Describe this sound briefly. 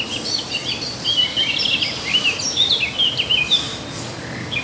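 Songbirds calling and singing: a busy, varied stream of short chirps, trills and whistles, with a few sharp clicks.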